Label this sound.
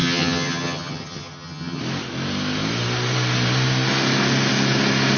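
ATV engine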